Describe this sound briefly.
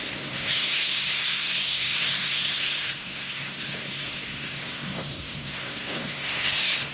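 Caledonian Railway No. 419, a 0-4-4 tank steam locomotive, hissing loudly from its open cylinder drain cocks.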